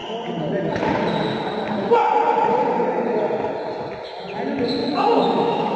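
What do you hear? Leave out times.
Voices of players calling and talking in a large sports hall during a doubles badminton rally, with sharp racket strokes on the shuttlecock a few times.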